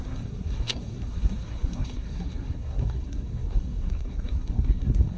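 Wind on the microphone with small waves lapping against the jetty's rocks, a steady low rumble with faint scattered splashy ticks, and one sharp click about half a second in.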